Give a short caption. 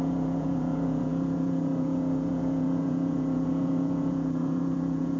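Fishing trawler's engine running: a steady, unchanging drone with a constant low hum.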